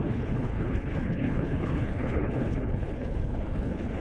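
Distant rumble of a Boeing 777-300ER's GE90 jet engines as the airliner rolls out on the runway after landing, a steady noise that eases slightly about two and a half seconds in.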